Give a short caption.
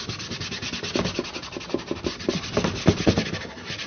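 A hand rubbing soft pastel into Sennelier La Carte sanded pastel card, a fast run of rasping back-and-forth strokes with occasional soft knocks.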